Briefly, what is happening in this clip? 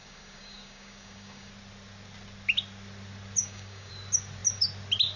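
Goldfinch hybrid (mixto) singing: scattered short, sharp chirps and twitters.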